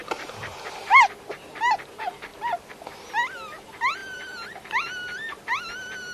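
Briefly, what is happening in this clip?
Newborn puppies squeaking and whining while nursing.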